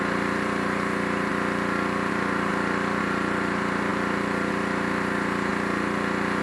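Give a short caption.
Small gas engine of a pressure washer running at a steady pitch, with the hiss of the high-pressure spray on the wooden deck.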